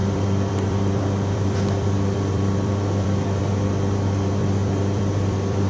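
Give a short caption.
Steady low machine hum from running kitchen equipment, with a few sharp metal knocks and clanks as stainless steel refrigerators are handled.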